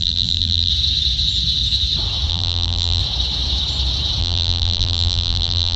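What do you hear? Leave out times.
Steady, high-pitched chorus of night insects chirring without a break, over a low rumble.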